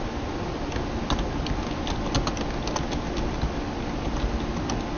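Computer keyboard typing: faint, irregular keystroke clicks, coming quickly in the first few seconds and thinning out after that.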